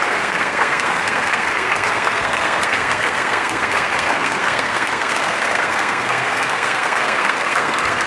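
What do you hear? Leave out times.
Sustained audience applause, easing off a little as it goes on.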